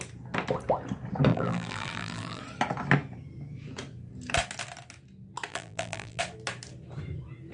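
Water running from a bathroom faucet and splashing into the sink. A plastic medicine bottle packed with ice is handled under the stream, giving a run of sharp knocks and clacks. The water rushes loudest a second or two in.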